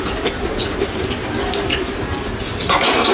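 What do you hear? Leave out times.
Eating noodles: slurping and chewing, with chopsticks clicking against porcelain bowls.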